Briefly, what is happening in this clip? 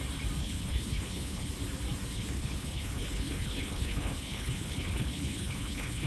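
Dual-action sander running steadily, its abrasive disc scuffing over body filler on a car door panel as it sands back guide coat with P180 paper, together with the rush of its dust-extraction hose.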